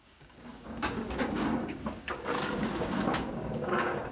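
Chairs scraping and knocking against the floor and tables, with bags and shuffling feet, as a classful of students gets up from their seats. It is a continuous clatter of knocks and scrapes starting about half a second in.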